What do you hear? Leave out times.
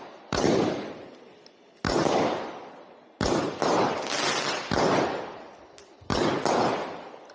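Fireworks fired at close range, most likely a multi-shot cake or barrage going off shot after shot.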